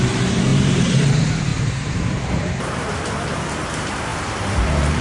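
Steady rain falling on a wet street, with the low hum of passing vehicles' engines underneath, stronger near the end.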